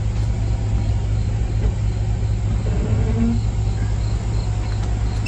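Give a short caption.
An insect chirping steadily.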